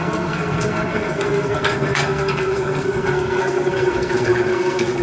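Water running steadily from a hose into a flow-model tank, a continuous wash with a steady hum and small scattered ticks. A single sharp click about two seconds in.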